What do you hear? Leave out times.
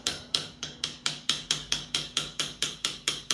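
Small hammer tapping a hand tool held against a steel wire clamped in a bench vise.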